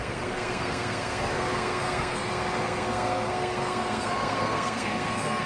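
Logging machinery's diesel engine running steadily under load, with a constant whine over the engine noise.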